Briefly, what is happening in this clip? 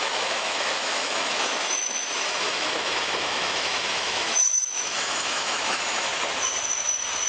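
KiHa 47 two-car diesel railcar running into a station and past along the platform.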